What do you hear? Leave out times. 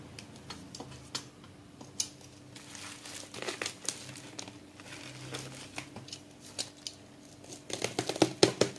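Plastic bubble wrap crinkling and tearing as it is cut with a utility knife and pulled off a keyboard box, with many small irregular clicks and crackles.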